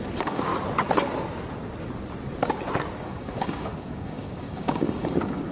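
A tennis ball struck by rackets through a serve and rally: several sharp, separate hits, the first about half a second in, over a low steady hush of the crowd.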